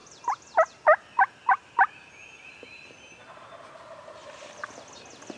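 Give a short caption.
Wild turkey calling.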